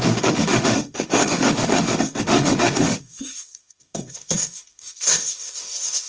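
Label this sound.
drywall saw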